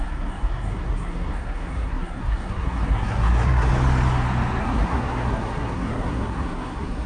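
A motor vehicle passing along a city street: its low engine rumble and tyre noise swell about three and a half seconds in, then fade, over a steady street background.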